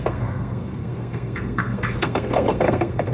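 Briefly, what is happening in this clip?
Rubber hose and engine-bay parts being handled by hand as the hose is routed and pushed onto a fitting.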